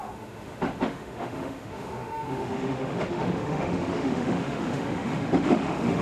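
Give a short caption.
Odakyu 3000 series electric train with totally enclosed traction motors and a Mitsubishi IGBT inverter running along the line: steady rolling noise with wheels clacking over rail joints.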